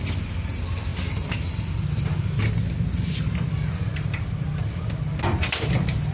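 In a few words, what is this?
door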